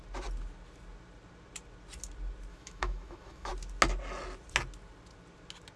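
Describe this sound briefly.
Metal Cobra and Raptor buckles on two nylon dog collars clicking and clinking as they are handled.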